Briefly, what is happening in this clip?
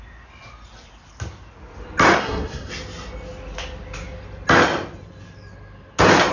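Large kitchen knife chopping through a raw whole chicken onto a wooden cutting board.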